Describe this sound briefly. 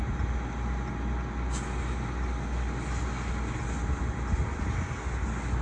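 A fire engine's engine running with a steady low rumble under a constant hiss.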